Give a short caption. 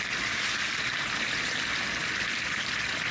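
Steady running water with a constant rushing hiss that does not change.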